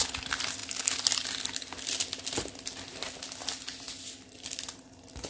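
Plastic packaging crinkling and rustling as a diamond-painting canvas in its clear plastic sleeve is handled and unrolled, with many small crackles that thin out near the end.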